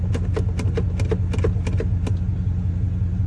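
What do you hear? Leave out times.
Dodge Ram 1500 pickup engine idling steadily, a low drone heard from inside the cab, with a scatter of sharp clicks over it.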